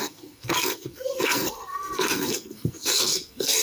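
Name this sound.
batter mixing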